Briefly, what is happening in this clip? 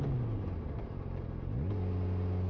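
Yamaha FZ1's inline-four engine on the move.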